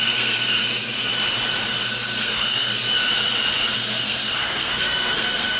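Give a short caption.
Bandsaw running with its blade cutting through a thick wooden block: a steady motor hum under the hiss of the cut.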